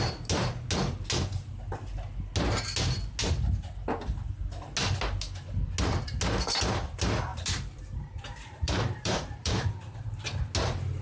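Metal hammering on a steel brake shoe clamped in a bench vise, as the old lining is knocked off: sharp blows about two to three a second, with a couple of short pauses.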